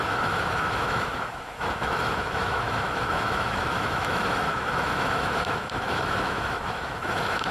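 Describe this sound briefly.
Rough surf surging and breaking around rocks: a steady rush of churning sea water.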